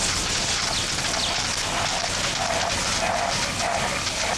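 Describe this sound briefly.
Cheetahs struggling with a Grant's gazelle they have pulled down: dense crackling and rustling with short animal calls.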